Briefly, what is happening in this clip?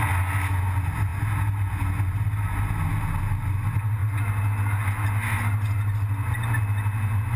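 Abarth 500 Assetto Corse race car's turbocharged 1.4-litre four-cylinder engine running hard at racing speed, heard from inside the stripped, roll-caged cabin together with road and wind noise. Loud and steady throughout.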